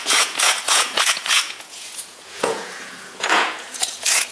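Hand-twisted spice mill grinding over a pot: a quick series of crunchy, ratcheting clicks at about three a second, a pause with a single sharp knock, then more grinding strokes.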